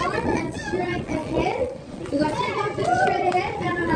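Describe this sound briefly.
Excited voices of several people, children among them, calling out and chattering over one another.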